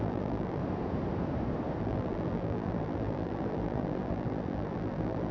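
Steady rush of a fast, turbulent mountain river pouring through a narrow rock gorge.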